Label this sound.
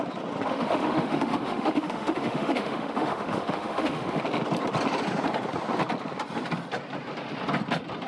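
roller coaster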